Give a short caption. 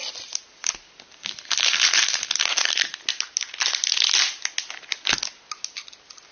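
Plastic booster pack wrappers of Pokémon trading cards crinkling and tearing open, in three bursts of dense crackling with short pauses between.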